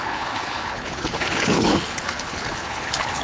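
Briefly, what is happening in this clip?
Dead silence for the first moment.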